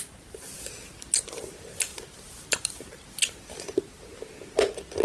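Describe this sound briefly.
A child chewing and crunching a Toxic Waste sour hard candy close to the microphone: scattered sharp mouth clicks and smacks.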